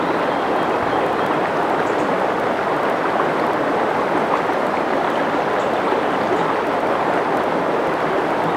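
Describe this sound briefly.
Shallow, clear river flowing over pebbles and rocks: a steady, even rush of running water.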